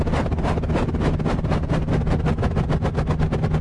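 Small electric motor of a cardboard toy helicopter running, with a fast, even clatter of about ten clicks a second over a steady low hum.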